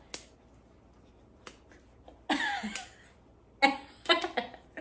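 A sharp finger snap, then short wordless vocal sounds from a woman (playful exclamations rather than words), ending with a dull low thump.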